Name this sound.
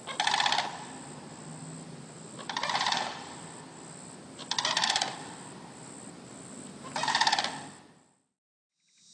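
sandhill crane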